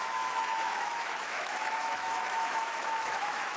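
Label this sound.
applause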